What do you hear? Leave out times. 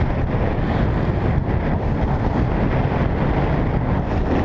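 Wind rushing over an action camera's microphone while skiing downhill, a steady low buffeting, mixed with the hiss of skis sliding over packed snow.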